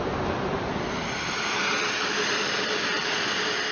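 Steady mechanical roar and hiss, with a thin high whine coming in about a second in, typical of machinery and aircraft running on a flight line.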